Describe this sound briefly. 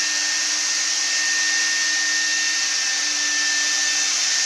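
Handheld electric ULV cold fogger's blower motor running steadily with a high whine over the hiss of its air and spray.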